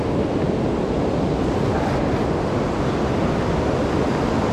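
Steady rush of river water and water pouring over a dam spillway, mixed with wind on the microphone.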